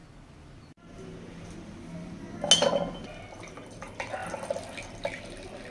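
Freshly blended beetroot juice being poured and dripping, with one sharp clink about two and a half seconds in and scattered light taps and drips after it.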